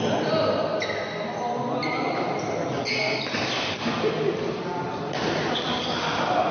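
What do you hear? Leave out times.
Badminton rally: rackets hitting the shuttlecock with repeated sharp smacks at an irregular pace, echoing in a large indoor hall.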